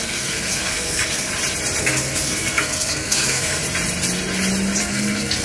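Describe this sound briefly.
A cat lapping water from a drinking glass: a run of small, quick wet laps and clicks against a steady hiss.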